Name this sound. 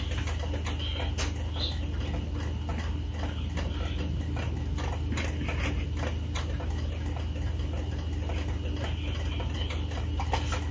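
room tone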